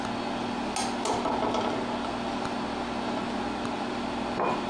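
Silicone spatula scraping and knocking around an empty ceramic-coated frying pan: a few light knocks about a second in and one sharper knock near the end.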